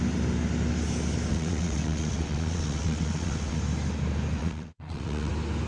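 Steady drone of a generator running, a loud low hum with a fainter wash of noise above it. It drops out for an instant about five seconds in, then carries on unchanged.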